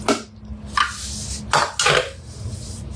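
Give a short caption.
Spices and liquid spitting in the hot steel bowl of a Thermomix: about half a dozen sharp pops and clicks with short bursts of hiss between them, over a low steady hum.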